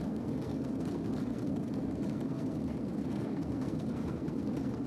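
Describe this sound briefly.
Airbus A330-300 heard from inside the cabin while climbing after takeoff: steady engine and airflow noise, deepest and strongest low in pitch.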